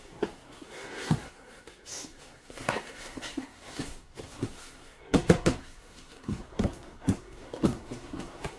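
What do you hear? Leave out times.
Cardboard case of sealed trading-card hobby boxes being handled and opened.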